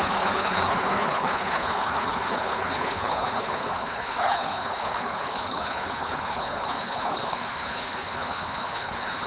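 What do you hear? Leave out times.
Outdoor backyard ambience dominated by a steady, high-pitched insect drone, over a low background rumble. Brief high bird chirps come at scattered moments.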